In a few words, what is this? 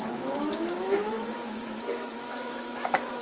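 alternator parts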